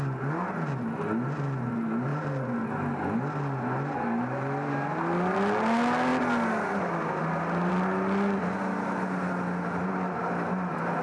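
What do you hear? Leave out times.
Banger racing car's engine heard from inside the car, revving up and down again and again as it is driven hard around the track, with a few sharp knocks of metal contact.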